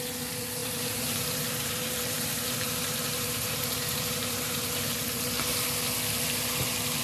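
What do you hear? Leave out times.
Spaghetti noodles and tuna sizzling steadily in a hot oiled pan, over a steady low hum.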